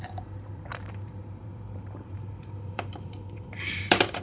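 Light knocks of kitchen items being handled, with a brief crinkle of plastic packaging and a sharper knock about four seconds in, over a steady low hum.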